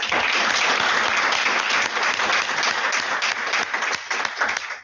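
Audience applauding, starting abruptly and thinning out to a few last separate claps near the end.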